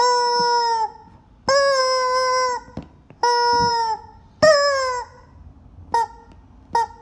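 Rubber screaming chicken toy squeezed again and again, giving loud squawks: five long ones, each sagging in pitch as it ends, then two short quick ones near the end.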